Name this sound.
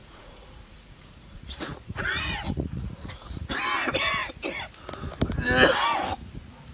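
cough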